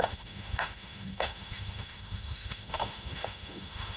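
Computer mouse clicking, a few sharp irregular clicks: a quick double click at the start, then single clicks spread over the next few seconds, over a faint low hum.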